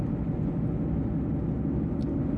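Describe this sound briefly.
Steady low rumble of a moving car heard from inside the cabin: tyre and engine noise at a constant road speed.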